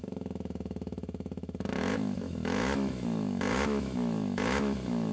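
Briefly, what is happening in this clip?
The 2013 KTM 125 Duke's single-cylinder four-stroke engine idles through a Lextek XP10 silencer with no baffle.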